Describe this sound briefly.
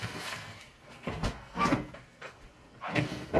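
Kitchen handling sounds: a few sharp knocks and clacks.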